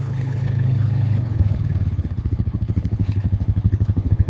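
ATV (four-wheeler quad) engine running as it is driven up a dirt road. The steady hum turns into a quick, even pulsing about one and a half seconds in.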